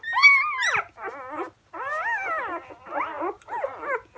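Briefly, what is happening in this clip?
Four-day-old Labrador puppies whimpering and squealing.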